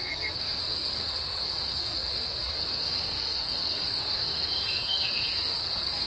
種瓜路, 埔里鎮桃米里, Taiwan - Early morning
Cicada sounds, Bird calls, Early morning
Zoom H2n MS+XY
Puli Township, Nantou County, Taiwan